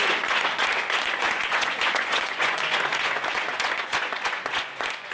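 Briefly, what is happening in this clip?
An audience applauding steadily.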